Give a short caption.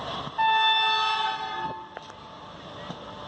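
Passenger train coaches rushing past at about 72 km/h, a steady roar of wheels on rail.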